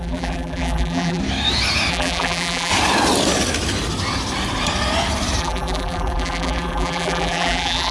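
Traxxas Slash 4X4 Ultimate RC truck driving on asphalt: its electric motor whines up and down in pitch as it speeds up and slows, in two main runs. Tyre and drivetrain noise peaks on the loudest pass, about three seconds in.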